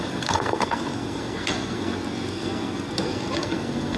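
Slotted cooking spoon knocking against a large stainless-steel stockpot and the crab legs in it while the crab legs are pushed down into the boil: a few sharp knocks, a quick cluster of them about half a second in, then single ones at about one and a half and three seconds.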